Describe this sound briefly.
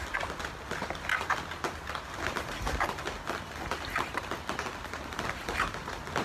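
Kitchen knife slicing a squid tube into rings on a chopping board: irregular soft clicks and knocks as the blade meets the board, over a faint low hum.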